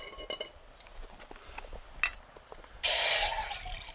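A stainless steel pot clinks down onto a small wood-burning stove and rings briefly. About three seconds in, water from a vacuum flask starts pouring into the pot with a loud rushing splash.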